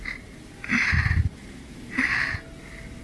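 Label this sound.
breathing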